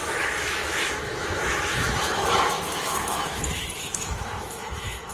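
A small dog whimpering in a string of short cries that fade out about three and a half seconds in.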